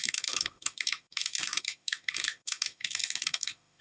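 Fast typing on a computer keyboard: quick runs of keystrokes with short pauses between them, stopping shortly before the end.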